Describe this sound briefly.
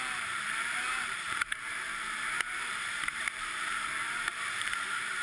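Ski-Doo snowmobile engine running hard, its revs rising and falling as the sled races across snow.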